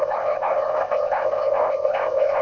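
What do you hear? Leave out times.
A pack of beagles baying almost without pause as they run a rabbit's trail, several voices overlapping.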